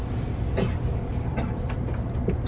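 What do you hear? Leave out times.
Cabin noise of a 700 series Shinkansen car running slowly into its terminal station: a steady low rumble from the running gear, with frequent short clicks and knocks.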